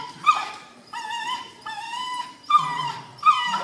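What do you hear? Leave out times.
Shetland sheepdog giving a string of about six short, high-pitched whining yelps, some sliding down in pitch.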